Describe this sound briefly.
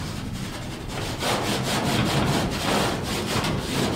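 Sidewalk chalk rubbed on its side back and forth over chalkboard paint on a tin door, seasoning a new chalkboard.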